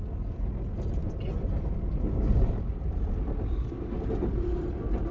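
Inside a crowded BTS Skytrain carriage, the electric train runs with a steady low rumble. A humming tone joins about three and a half seconds in.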